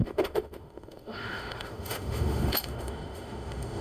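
Handling noise from a phone held in the hand: a loud thump at the start, a few short clicks, and one sharp click near the end, over a low rumble.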